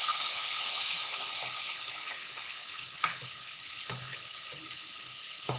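Oil sizzling in a pan of tempering: dried red chillies, crushed garlic, mustard seeds, cumin, chana dal and curry leaves frying. It is stirred with a spatula at first, and the sizzle slowly dies down. A few light knocks sound in the second half.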